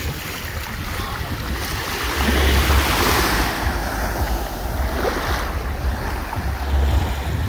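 Small waves lapping and washing up onto a sandy shore, swelling and easing, with gusts of wind rumbling on the microphone.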